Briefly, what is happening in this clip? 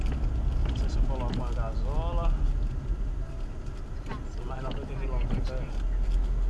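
Steady low rumble of a car's engine and tyres heard from inside the cabin while driving on a rain-wet road.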